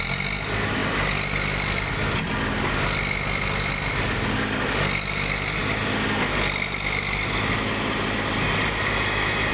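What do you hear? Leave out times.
Diesel engines of a tractor and a JCB backhoe loader running steadily together, rising and falling a little in pitch, as the backhoe's front bucket pushes the tractor's loaded trolley to free it from the mud.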